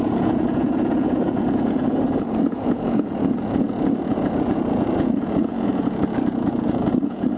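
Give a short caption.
Dirt bike engine running steadily at low speed, heard close up from the bike the camera rides on, with the lead rider's bike just ahead.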